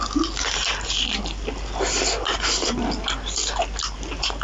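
Close-miked eating: crunchy biting and chewing of fried chicken feet, a run of sharp, irregular crackles.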